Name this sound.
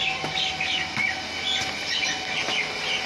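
cooling fan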